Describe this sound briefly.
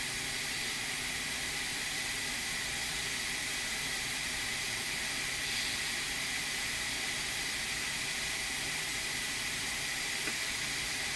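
Hot air rework station blowing with a steady hiss while heating the solder to lift corroded surface-mount chips off a liquid-damaged logic board.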